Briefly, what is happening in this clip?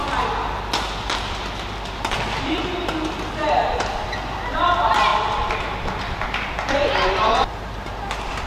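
Badminton rallies: sharp clicks of rackets striking the shuttlecock, mixed with short high squeaks of players' shoes on the court mat, over a steady low arena hum.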